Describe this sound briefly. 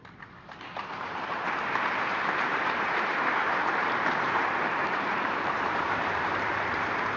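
Audience applauding.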